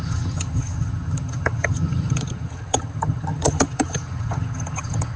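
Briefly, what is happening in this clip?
Handling noise: scattered light clicks and taps as multimeter test probes and leads are moved onto the battery terminals, over a steady low hum.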